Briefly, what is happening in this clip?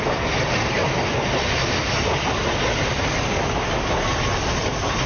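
Electric commuter train running on the rails, a loud steady rush of wheel and track noise.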